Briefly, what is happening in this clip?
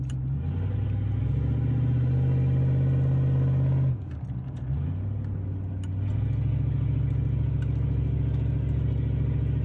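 1984 7.4-litre 454 big-block V8 in a Chevy pickup, running with the exhaust open after the manifolds, with no catalytic converter or mufflers, heard from inside the cab.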